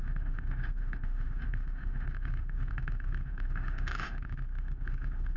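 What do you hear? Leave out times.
Off-road vehicle engine running steadily as it drives along a flooded, muddy trail.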